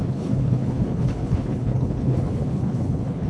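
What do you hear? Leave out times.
Steady low drone of a vehicle's engine and road noise heard from inside the cabin while driving.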